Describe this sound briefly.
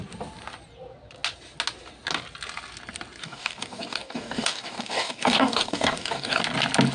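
Handling noise from a flamboyant seedling's soil root ball being worked by hand for planting: a few sharp clicks and crackles.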